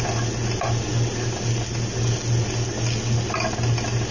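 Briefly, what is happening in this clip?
Sliced garlic sizzling in hot olive oil in a frying pan, lightly browned, with a wooden spoon now and then scraping and tapping against the pan in short clicks.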